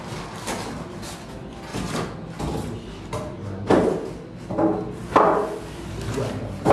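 Handling noise from unpacking a plastic-wrapped 1:10 RC crawler: knocks and rustles as its foam packing insert is taken away and the car bumps and scrapes on a cardboard-covered table. There are several sharper knocks in the second half.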